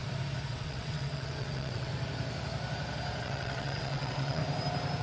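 A steady low mechanical hum, like an engine or motor running, with a faint steady high whine above it.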